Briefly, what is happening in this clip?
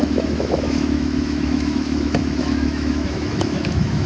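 Motorboat engine running steadily at cruising speed, a constant low hum under a wash of wind and water noise.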